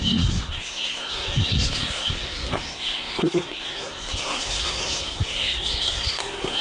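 Small birds chirping continuously, with irregular low thuds and rustling of leaves as a person steps into a vegetable bed and handles the plants. There are a few sharp clicks, about two and a half and three and a half seconds in and again near the end.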